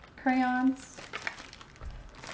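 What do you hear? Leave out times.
Rustling and crinkling as small items are handled in a cardboard shoebox and a box of crayons is lifted out and set on the table, with a few light knocks.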